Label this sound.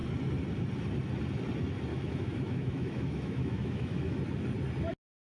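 aircraft engine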